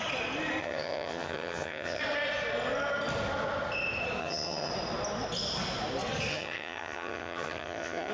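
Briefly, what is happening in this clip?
Basketball bouncing on an indoor court floor during a game, with repeated dribbles and thuds. Indistinct voices call out throughout, echoing in a large gym hall.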